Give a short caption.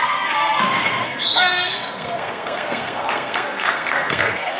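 A basketball bouncing on a hardwood gym floor during live play, mixed with indistinct shouts from players and spectators, all echoing in a large gymnasium.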